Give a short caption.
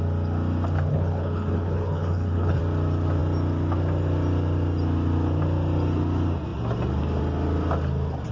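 Engine of a vintage Ford F100 race truck, heard from inside the cab while driving fast on a dirt track.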